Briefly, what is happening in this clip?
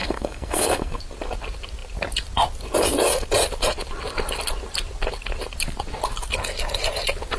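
Close-miked eating: sharp crunching bites and chewing, coming at irregular intervals, sometimes several in quick succession.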